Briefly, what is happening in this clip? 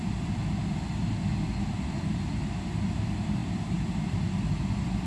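Steady low rumble of a Boeing 777-300ER's GE90-115B engines at idle thrust while the jet taxis.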